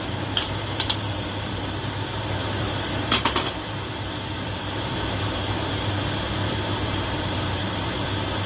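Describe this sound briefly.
A cooking utensil knocking and scraping against a stainless steel wok while stirring simmering chicken wings and potatoes, in scattered clinks over a steady low hum.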